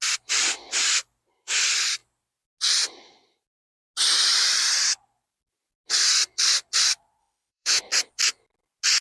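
Aerosol spray can of textured coating sprayed in a string of short hissing bursts, the longest about a second near the middle, as the texture finish is built up and evened out on the grille.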